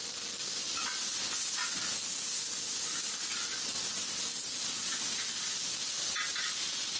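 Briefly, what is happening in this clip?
Pork frying in a discada, a cowboy wok made from a steel plow disc, with a steady sizzle. A few short clatters of stirring break in now and then.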